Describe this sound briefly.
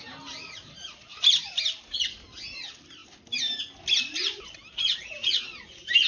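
Indian ringneck parakeets squawking and screeching in quick runs of sharp, high calls.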